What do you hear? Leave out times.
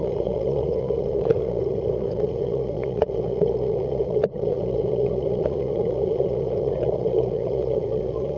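Saltwater reef aquarium's pumps and filtration running: a steady hum with a rush of moving water, unchanging throughout, with a few faint clicks.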